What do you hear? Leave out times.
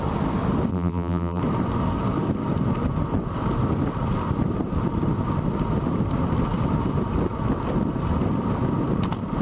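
Wind rushing over a handlebar-mounted GoPro Hero 2 as the bicycle picks up speed from a stop.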